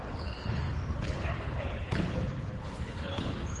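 A few sharp thuds of a volleyball being bounced or hit on a hardwood gym court, over a steady murmur of voices in a large echoing hall.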